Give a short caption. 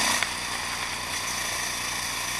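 Yamaha XT660X single-cylinder supermoto with a Mivv exhaust, running at an easy cruise and heard thin and quiet from a handlebar-mounted camera, mixed with wind rush.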